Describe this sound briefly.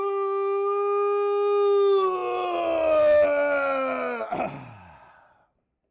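A man's long, loud vocalised yawn as he stretches.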